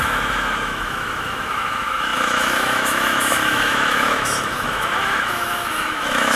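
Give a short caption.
Enduro dirt bike engine running under way, its revs rising and falling with the throttle in several swells, with scattered light clicks.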